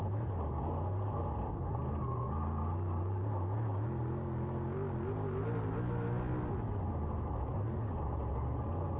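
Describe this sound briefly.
Dirt late model's V8 engine racing, heard from inside the cockpit.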